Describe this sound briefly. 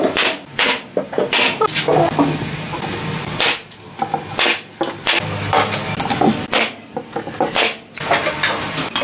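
Pneumatic nail gun firing nails into plywood: about two dozen sharp, loud shots at irregular intervals, often two or three in quick succession, with knocks of the boards being handled between them.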